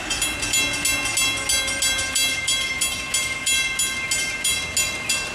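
A warning bell rings rapidly and evenly, about three to four strokes a second, starting just after the beginning, over the low rumble of a DART light rail train pulling away.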